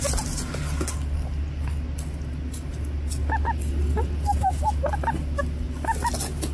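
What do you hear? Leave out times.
A small flock of 17-week-old backyard pullets clucking softly and making short calls close to the microphone. Scattered clicks and rustles come through.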